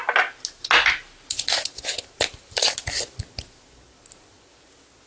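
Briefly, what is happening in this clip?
Plastic makeup compacts, cases and tools handled over a glass dish: irregular sharp clicks and taps in short clusters.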